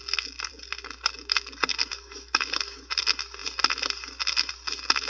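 Dense, irregular crackling, with sharp clicks several times a second.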